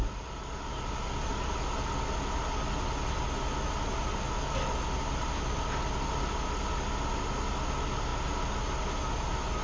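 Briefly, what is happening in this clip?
Car engine idling steadily with a new starter fitted, left running to recharge its battery.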